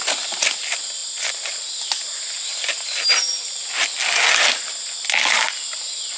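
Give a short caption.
Insects trilling and chirping steadily.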